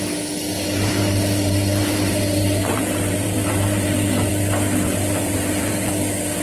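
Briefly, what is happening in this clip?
Candy CS 105 TXT R front-loading washing machine in its final spin stage.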